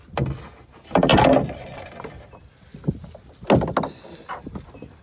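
Knocks, bumps and short scrapes of a canoe hull and the gear in it (rope, paddle) as the boat is loaded and boarded from a concrete bank: a few separate thuds, the loudest about a second in and again about three and a half seconds in.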